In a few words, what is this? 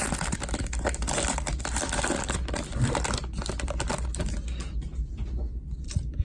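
foil wrapper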